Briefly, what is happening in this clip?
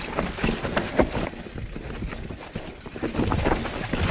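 Mountain bike descending a rough downhill trail: wind buffets the microphone, tyres roll over rough ground, and the bike rattles and knocks over bumps.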